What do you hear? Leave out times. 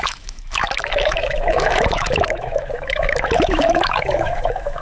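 Underwater sound picked up by a submerged camera.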